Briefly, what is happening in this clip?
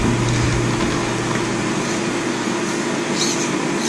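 Hands fitting 3D-printed plastic gimbal parts together: scattered creaks, squeaks and clicks of plastic rubbing and snapping.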